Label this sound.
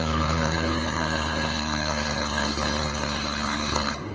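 tractor engine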